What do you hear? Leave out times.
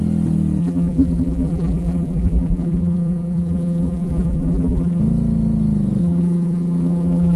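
Aprilia RS660 parallel-twin engine through a Mivv Delta Race exhaust, heard from on the bike at riding speed.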